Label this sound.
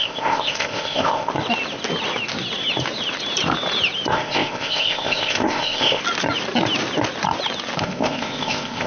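marmoset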